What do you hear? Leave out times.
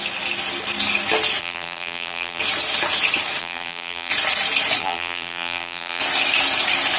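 Masala-coated sardines frying in hot coconut oil.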